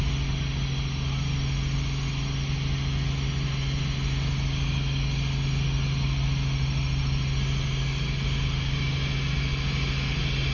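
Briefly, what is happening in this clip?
Small helicopter in steady cruising flight, heard from inside the cabin: an unbroken drone of engine and rotors with a strong low hum under a steady rushing hiss.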